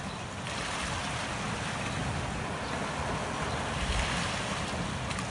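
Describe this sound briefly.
Sea waves washing over a rocky shore, a steady rush of surf with wind gusting on the microphone as a low rumble.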